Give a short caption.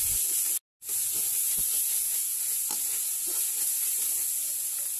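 Red curry paste sizzling in a little oil in an aluminium pot as a spoon stirs and scrapes it.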